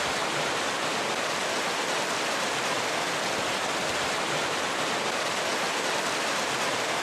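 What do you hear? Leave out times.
Mountain snowmelt stream rushing over rocks, a steady roar of water.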